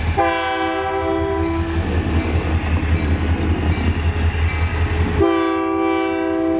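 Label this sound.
locomotive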